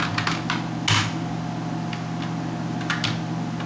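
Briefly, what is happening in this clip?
Typing on a computer keyboard.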